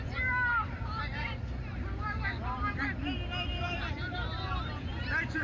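Several voices calling out and chattering in a crowd, with a few louder shouts, over a steady low rumble.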